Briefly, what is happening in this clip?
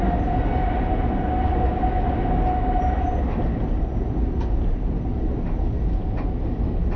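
Alishan Forest Railway train running.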